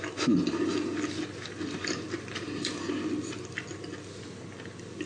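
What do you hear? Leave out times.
A man chewing a mouthful of sliced meat, with faint soft mouth sounds.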